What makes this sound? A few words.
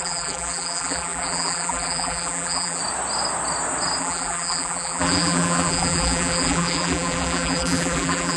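cricket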